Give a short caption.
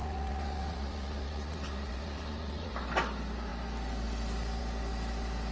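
Hitachi EX120 excavator's diesel engine running steadily under work, with a steady high whine over it. A handful of sharp knocks, about six, come as the long arm and bucket dig.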